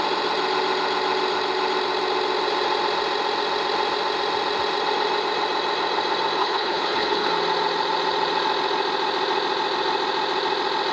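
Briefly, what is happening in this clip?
Simulated diesel engine idling from a radio-controlled heavy-equipment model's sound module: a steady, rattly drone from a small speaker.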